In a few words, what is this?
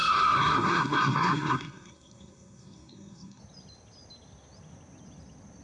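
horse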